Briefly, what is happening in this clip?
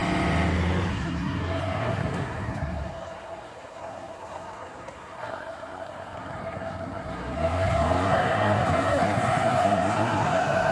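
Diesel tractor engines working hard under load as a John Deere tractor stuck in mud is towed free on a tow line.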